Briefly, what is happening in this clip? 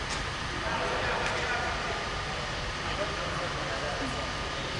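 Ambience of an indoor five-a-side pitch.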